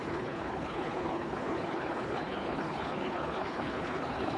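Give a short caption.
Steady mechanical hum and rumble of locomotives standing in a railway yard.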